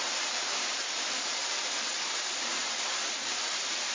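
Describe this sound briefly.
Steady hiss of steam escaping around the cylinders of a standing East Broad Top steam locomotive, building pressure during morning preparation.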